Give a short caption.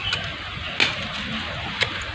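Hand pruning shears snipping side branches off a Buddhist pine (lohansung) air-layer.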